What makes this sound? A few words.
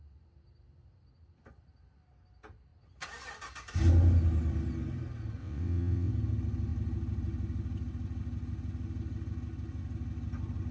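truck engine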